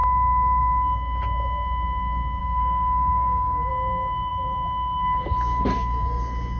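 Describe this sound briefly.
A steady 1 kHz sine test tone from a signal generator, played through a McIntosh MX110 tuner-preamplifier on the test bench.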